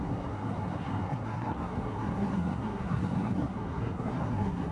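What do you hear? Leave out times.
Steady road and engine noise of a car being driven, heard from inside the cabin.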